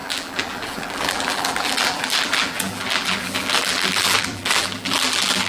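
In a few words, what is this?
paper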